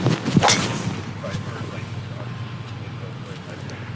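A golf driver, a Titleist TSR, swung at full speed: a brief whoosh of the club through the air, then a single sharp, loud crack as the clubhead strikes the ball, about two-thirds of a second in.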